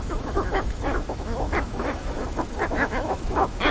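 Dense chorus of short, overlapping animal calls, many each second, over a steady high-pitched whine that drops out briefly once or twice.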